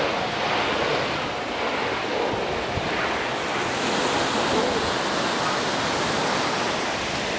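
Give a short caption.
Boeing 747-400 on final approach: the jet engines' steady rushing roar grows louder through the passage.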